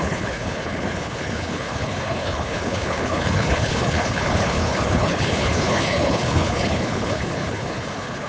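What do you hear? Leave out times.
Ocean surf breaking and washing up a sandy beach, with wind rumbling on the microphone.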